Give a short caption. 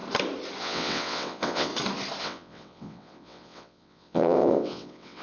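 Polystyrene packing insert rubbing and scraping against a cardboard box as it is worked loose and lifted out.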